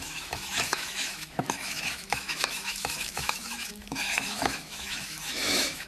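Metal spoon stirring powdered sugar and a little water into a glaze in a small bowl: a steady scraping with irregular clicks and taps of the spoon against the bowl.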